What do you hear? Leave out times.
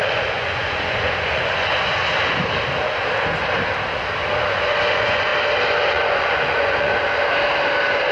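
Boeing 787-9's Rolls-Royce Trent 1000 jet engines spooling up to takeoff thrust.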